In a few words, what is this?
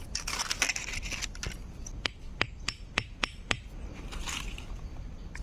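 machete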